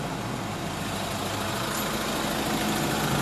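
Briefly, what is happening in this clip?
Iveco Daily van's four-cylinder turbodiesel idling steadily, heard close to the open engine bay.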